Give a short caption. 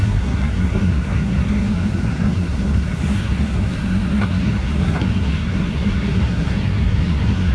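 Steady drone inside a Boeing 737 cabin, with an even hum from the aircraft's air and power systems.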